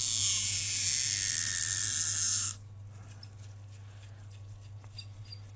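Battery adhesive pull strip being stretched out from under an iPhone 6S battery: a steady high hiss with a slowly sliding pitch that cuts off suddenly about two and a half seconds in, leaving only a faint low hum.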